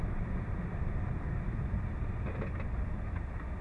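Steady low rumble of a semi-truck's engine and tyres heard from inside the cab while driving, with a few faint clicks about two and a half to three and a half seconds in.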